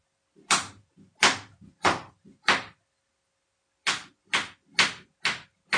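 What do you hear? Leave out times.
Knife chopping on a cutting board.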